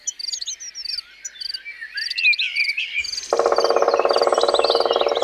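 Birds chirping with high, evenly repeated insect-like ticks, joined about three and a half seconds in by a louder, fast, even pulsing trill.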